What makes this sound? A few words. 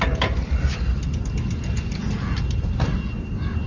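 bicycle freewheel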